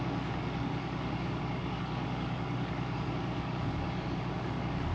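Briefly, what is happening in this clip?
Heavy-equipment diesel engine running steadily.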